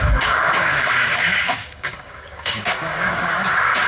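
A run of sharp knocks, about two or three a second with a short pause around the middle, over chickens clucking.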